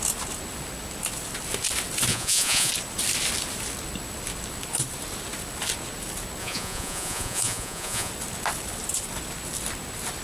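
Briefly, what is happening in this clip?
Scissors snipping through thick wool felt, cutting the foot opening of a felted slipper: short separate cuts with pauses between, and a few sharp clicks among them.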